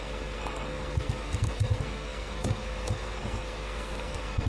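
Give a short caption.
Computer keyboard keystrokes in irregular bursts of clicks over a steady low electrical hum, as an equation is typed in.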